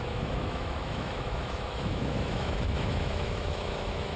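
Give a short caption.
Small electric motor of an RC Easystar foam plane running at a steady pitch.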